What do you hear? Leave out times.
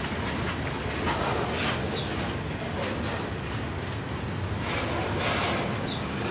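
Freight cars (covered hoppers, boxcars and tank cars) of a long freight train rolling past: a steady rumble of steel wheels on rail, with repeated irregular clicks and clanks as the wheels cross rail joints.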